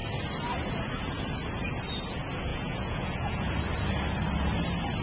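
Steady hiss of falling rain, with a low rumble of road traffic underneath.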